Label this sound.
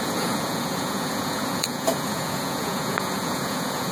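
click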